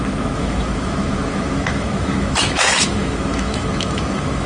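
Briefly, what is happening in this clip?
A flat-faced cat sneezing.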